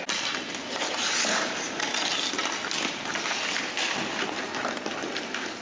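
Ice hockey skates scraping and carving on rink ice, with sharp clacks of sticks and puck scattered through it.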